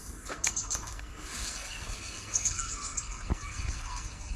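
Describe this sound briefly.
Small birds chirping in several short, high trills over a steady low rumble, with a few faint clicks.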